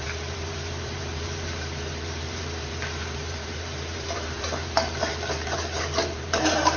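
Flat metal spatula stirring and scraping masala paste and melting butter in a metal kadai, over sizzling and a steady low hum. The scraping strokes start about halfway through and come faster toward the end.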